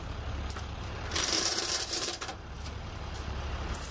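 Steel tow chains and hooks clinking and rattling against the truck frame as they are hooked up, with a louder stretch of rattling lasting about a second, about one and a half seconds in. Under it runs the steady low hum of an idling truck engine.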